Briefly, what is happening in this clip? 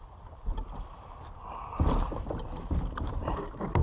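Plastic sit-on-top kayak being turned by hand against a wooden dock.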